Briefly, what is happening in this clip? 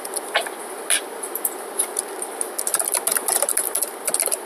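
Computer keyboard typing: a few scattered keystrokes.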